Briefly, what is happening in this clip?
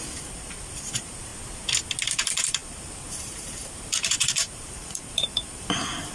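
Watercolour brush working green paint in a palette mixing well, the bristles and handle rubbing and tapping the palette: two short runs of quick faint clicks, a few single ticks and a brief soft scrape.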